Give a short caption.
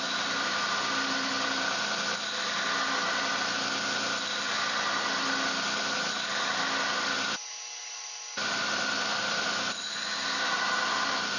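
Coote 72-inch belt grinder running steadily with a 60-grit belt, a hardened steel knife blade held against the belt at the contact wheel to grind a line along its back.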